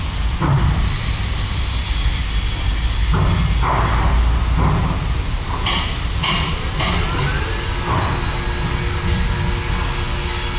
Kaliningrad, Russia, construction works
some building/construction works and distant sound of fountains
Kaliningradskaya oblast, Russia